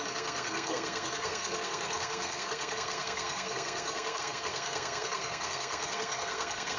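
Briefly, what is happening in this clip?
Electric stand mixer running steadily on high speed, beating crepe batter.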